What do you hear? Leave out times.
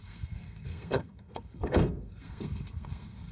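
Clicks and clunks of a 1999 Toyota Land Cruiser Colorado's door and bonnet latches being worked as the car is opened up to reach the engine. A run of sharp knocks.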